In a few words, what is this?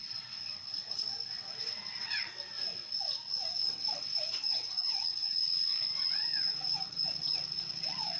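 puppy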